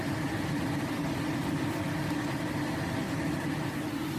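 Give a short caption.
Chicken pieces sizzling and bubbling in a wok as the coconut-water braise boils down nearly dry, over a steady low hum.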